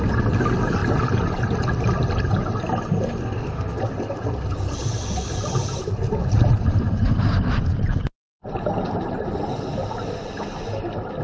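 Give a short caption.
Scuba breathing heard underwater.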